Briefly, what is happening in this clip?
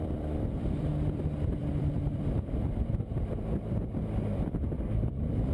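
Porsche 911 Turbo (997) twin-turbo flat-six through an aftermarket MGmotorsport exhaust with manifolds, heard right at the tailpipe. A few quick throttle blips come first.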